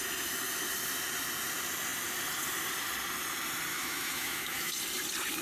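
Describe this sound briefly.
Hot metal muffin tin of freshly cast aluminum ingots quenched in a bucket of water.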